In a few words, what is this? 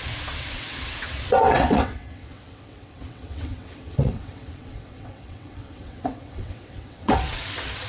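frying food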